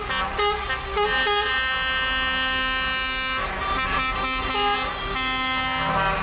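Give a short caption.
Truck air horns sounding long, held blasts one after another as a convoy of lorry tractor units drives past, over the low running of their engines.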